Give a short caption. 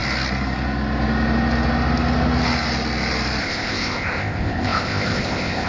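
Cangini hydraulic stump grinder attachment on a mini excavator grinding a tree stump.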